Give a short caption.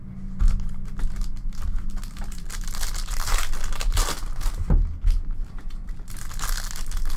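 Foil hockey card pack wrappers being torn open and crinkled by hand, one pack after another, in irregular rustling rips. A few dull knocks land here and there among the tearing.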